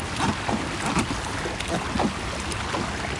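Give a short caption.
Kayak paddle strokes splashing and water rushing along the hull of an Oru Kayak Bay ST folding kayak paddled at a sprint, a steady wash of water with many short splashes throughout.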